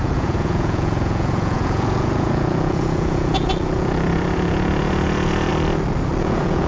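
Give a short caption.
Motorcycle engine running steadily while riding, a constant drone that shifts pitch a few times as the throttle changes, over rushing wind noise.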